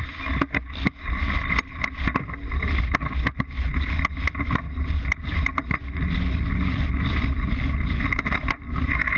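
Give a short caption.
Wind buffeting the microphone and the rattle of a Liteville 301 mountain bike rolling down a rough dirt trail.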